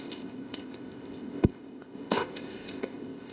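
Kitchen utensils clinking and knocking against a dish: a few separate knocks, with a sharper one about one and a half seconds in.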